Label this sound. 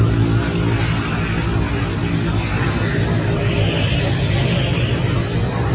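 engine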